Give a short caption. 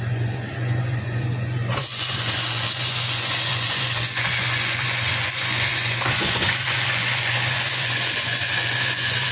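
Chopped onion and chicken pieces sizzling in hot oil in a nonstick pot, stirred with a wooden spatula.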